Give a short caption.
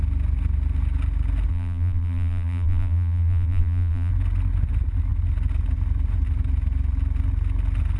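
Harley-Davidson Road Glide Custom's V-twin engine running steadily at highway cruising speed: a deep, continuous rumble mixed with the rush of wind over the camera microphone.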